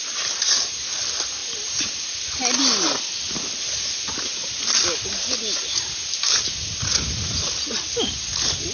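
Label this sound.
shovel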